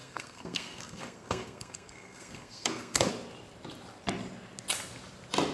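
Eating sounds of rice being eaten by hand: mouth smacks and chewing with soft clicks of fingers on plates, about seven short sharp sounds at irregular intervals.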